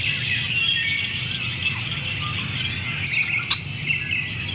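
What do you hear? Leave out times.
A dense chorus of many birds chirping and trilling over one another, with a faint steady low hum underneath.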